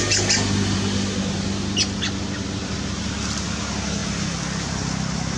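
A steady low engine hum, with a quick run of short high chirps at the start and two more about one and a half seconds in.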